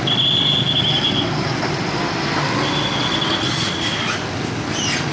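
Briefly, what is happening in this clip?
Heavy diesel truck, a UD Quester tractor unit with a loaded dump semi-trailer, rolling slowly past amid motorcycle traffic, its engine and tyres making a steady rumble.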